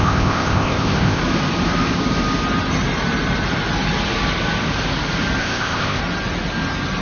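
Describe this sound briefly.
Steady, loud machinery noise of a controlled-atmosphere aluminum brazing furnace line, running evenly without strokes or rhythm.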